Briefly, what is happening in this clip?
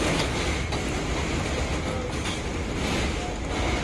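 R179 subway train running through the tunnel between stations, heard from inside the car.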